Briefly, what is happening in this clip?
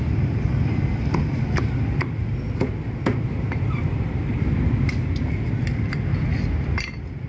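Busy street food stall ambience.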